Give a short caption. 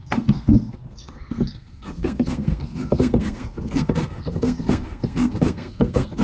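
A large kitchen knife shaving and slicing the green skin off a young coconut: a quick run of rasping, fibrous cuts, with a few sharper knocks of blade and coconut against the wooden table.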